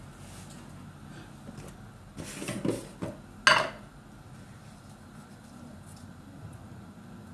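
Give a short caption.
Kitchen handling sounds: an egg tapped and cracked with a knife into a ceramic bowl, with clinks and knocks of dishes and utensils on the counter.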